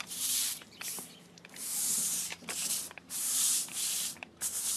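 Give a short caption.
Water sprayed from a sprayer wand onto freshly colour-washed stamped concrete in a quick run of short hissing bursts, wetting the surface to spread the pigment evenly.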